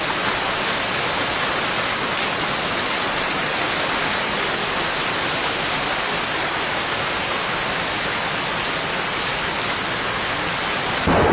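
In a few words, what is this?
thunderstorm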